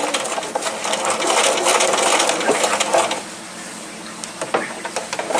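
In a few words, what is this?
sewing machine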